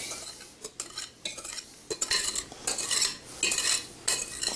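Wire whisk scraping and clinking against glass bowls as beaten egg yolks are scraped out into a bowl of flour: a few faint scrapes, then a quick run of clinks and scrapes from about one and a half seconds in.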